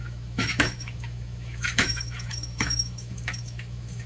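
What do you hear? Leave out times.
Small bell on a cat's collar jingling in several short bursts as the cat paws at a door, some jingles leaving a brief high ring, over a steady low hum.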